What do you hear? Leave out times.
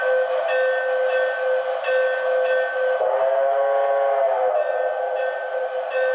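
Lionel Lines 8062 O-gauge toy steam locomotive running.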